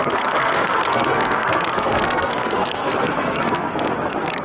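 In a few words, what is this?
wind noise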